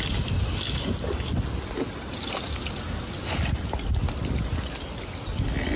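Water from an outdoor hose spigot running and splashing into a plastic jug, with a few knocks as the jug is handled.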